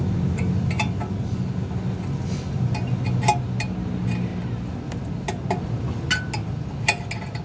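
Pliers clicking and clinking against a metal hose clamp as it is worked loose from a truck's exhaust brake hose: scattered sharp metal clicks, a few louder ones past the middle, over a low steady hum.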